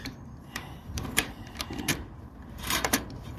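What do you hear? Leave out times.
Wire-mesh hatch of a wooden chicken run being shut and latched: a series of irregular sharp clicks and light rattles.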